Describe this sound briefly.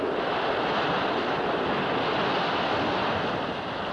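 Ocean surf: a steady rush of waves and sea noise that starts suddenly.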